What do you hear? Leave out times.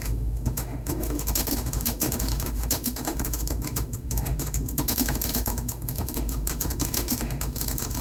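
Typing on a laptop keyboard: quick runs of key clicks with a few brief pauses between runs.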